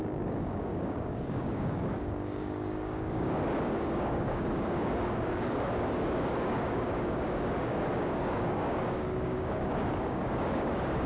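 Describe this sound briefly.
Honda CT70's small single-cylinder four-stroke engine running as the bike rides along a gravel road, with a steady rush of wind and road noise.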